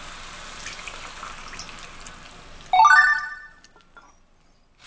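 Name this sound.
frying meat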